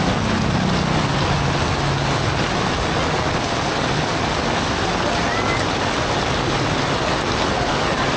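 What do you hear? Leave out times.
Heavy rain pouring down steadily, a dense even hiss of rain striking surfaces.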